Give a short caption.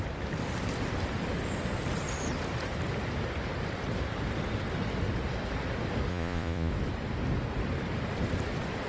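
Wind buffeting the microphone in uneven gusts over the steady rush of a fast, choppy river.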